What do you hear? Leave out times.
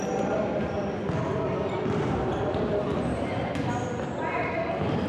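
Youth basketball game on a hardwood gym court: the ball bouncing, players' and spectators' voices calling out throughout, and a couple of short high squeaks, echoing in the large hall.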